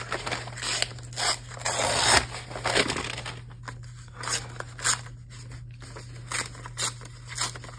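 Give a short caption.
Paper envelope being torn by hand.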